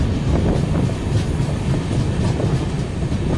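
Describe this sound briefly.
Moving passenger train heard from an open coach door: a steady, loud rumble of the wheels running on the rails.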